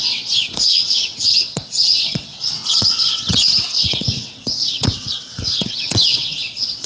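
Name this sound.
birds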